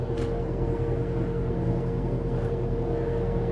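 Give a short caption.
Steady electric motor hum with a constant mid-pitched whine, the running background of a machine shop.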